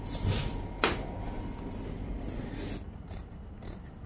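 Large tailoring shears and satin lining fabric being handled to start a cut: the cloth rustles, with a sharp click about a second in and fainter ticks later.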